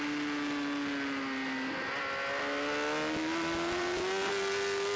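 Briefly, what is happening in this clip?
Superbike engine heard from on board at racing speed, with wind rushing over the camera.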